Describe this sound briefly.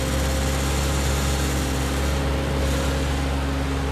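Kobelco crawler excavator's diesel engine running steadily under load as it digs and swings a bucket of soil.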